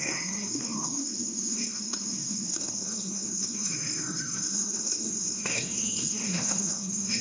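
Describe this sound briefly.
Steady, high-pitched chorus of insects chirring in grassland.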